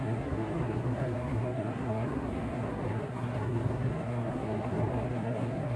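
Non-woven fabric roll cutting machine running: a steady electric-motor drone with a constant whine, unchanged throughout.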